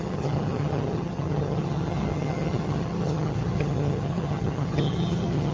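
Steady street traffic noise, engines running, with a few light ticks on top.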